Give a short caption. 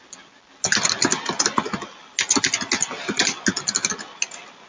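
Typing on a computer keyboard: quick runs of keystrokes in three bursts.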